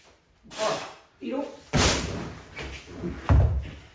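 A heavy natural lifting stone dropped from the shoulder onto the gym floor. There is a sharp slam about two seconds in, then a louder, deeper thud about a second and a half later, with vocal grunting before the impacts.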